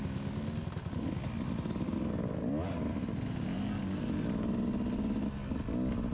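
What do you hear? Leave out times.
Dirt bike engine running under load while being ridden, its pitch rising and falling with the throttle.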